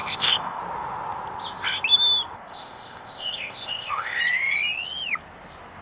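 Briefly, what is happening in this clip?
European starling singing close to the microphone.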